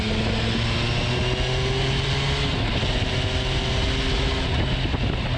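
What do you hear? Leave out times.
MV Agusta Turismo Veloce Lusso's three-cylinder engine running at road speed.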